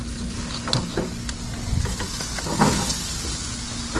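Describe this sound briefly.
Baby back ribs sizzling over a charcoal fire, with many light metallic clicks and knocks from tongs and grill hardware as the slabs are handled.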